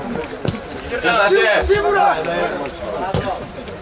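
Players' and onlookers' voices calling out during open play, then one sharp thud of a football being struck hard about three seconds in, the loudest sound here. A fainter knock comes earlier, under a second in.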